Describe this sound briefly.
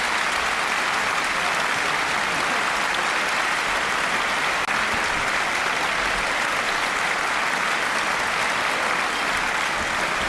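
Concert-hall audience applauding steadily: a sustained ovation.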